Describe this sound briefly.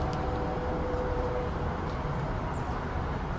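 Paper banknotes crinkling and snapping as gloved hands pick up and handle loose bills.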